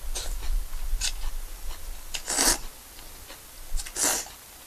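A person slurping cold naengmyeon noodles from a bowl of broth, with two longer slurps a little past halfway and near the end, and wet chewing and small mouth clicks in between.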